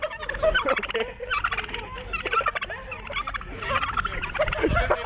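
Domestic white turkeys gobbling close by: rapid rattling calls in several runs with short gaps between them. Near the end there are low knocks and rumble from the phone being handled.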